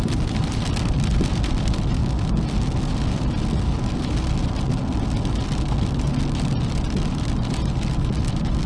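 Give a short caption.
Steady in-cabin drive noise of a Nissan 370Z Nismo's V6 on a wet road: low tyre and road rumble with engine drone, and a light hiss of rain and spray.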